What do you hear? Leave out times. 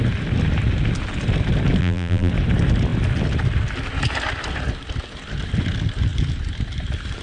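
Wind buffeting an action camera's microphone on a moving mountain bike, over the rolling noise of knobby tyres on gravel and dirt.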